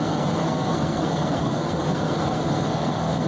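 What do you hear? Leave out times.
Steady drone inside a parked semi truck's cab, its engine idling with the air conditioner running.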